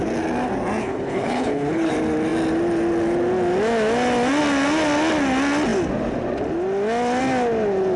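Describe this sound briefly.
Midget race car engine heard from the cockpit at racing revs, its pitch climbing and falling over and over as the driver accelerates out of the turns and lifts into them, over a rush of wind and dirt-track noise.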